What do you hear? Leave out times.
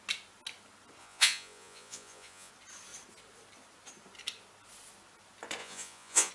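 Sharp clicks and taps from a metal craft knife and steel ruler being handled on a cutting mat while a paper pattern is cut, with faint scraping between them.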